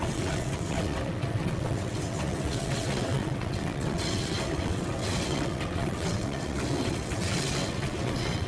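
Tobu Skytree Line red-and-white limited express train running past on the ground-level tracks: a steady rumble of wheels on rail, with a run of repeated clacks from about halfway through.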